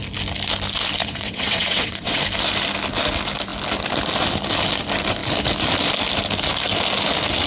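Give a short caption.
Clear plastic packaging bags crinkling and rustling as they are handled in a cardboard box, with scattered sharp clicks and knocks.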